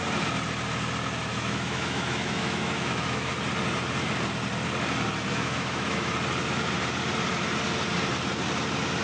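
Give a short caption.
Sonalika DI-50 RX tractor's diesel engine running steadily as the tractor is driven, with an even, unchanging drone.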